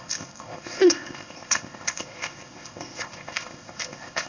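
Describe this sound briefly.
Close-miked eating during a timed speed-eating challenge: irregular wet chewing, mouth clicks and smacks as masala boiled eggs and biryani are eaten.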